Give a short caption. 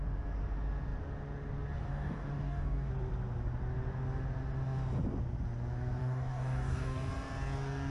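Motor traffic running close alongside a moving bicycle.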